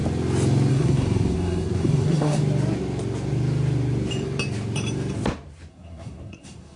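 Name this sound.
engine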